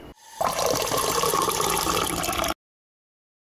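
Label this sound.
water tap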